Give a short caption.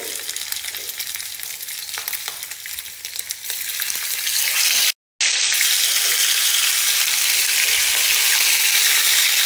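Pieces of boiled lamb sizzling as they fry in hot ghee in a frying pan.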